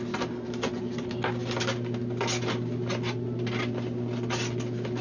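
A thin paperboard face-mask box being handled, its flaps folded and pressed: a run of short scrapes, taps and crinkles, with one sharper tap about one and a half seconds in. A steady low hum sits underneath.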